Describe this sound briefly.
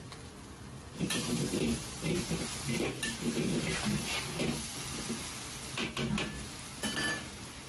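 Stir-frying in a wok: food sizzling while metal utensils clank and scrape against the wok.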